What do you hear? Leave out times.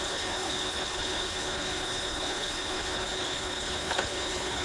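TIG welding arc on thin-wall stainless steel pipe: a steady hiss with a steady hum, dotted with short sharp ticks.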